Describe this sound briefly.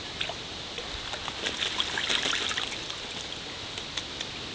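Hooded crow bathing in a shallow puddle, splashing water in bursts.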